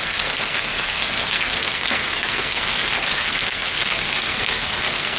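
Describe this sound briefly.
Steady rain falling on shrubs and leaf-covered ground: an even hiss with scattered sharp ticks of single drops striking close by.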